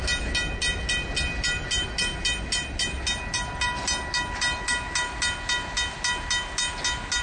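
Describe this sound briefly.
A RACO mechanical crossing bell rings with rapid, even strokes while the freight cars of a Union Pacific train rumble and clatter past on the rails.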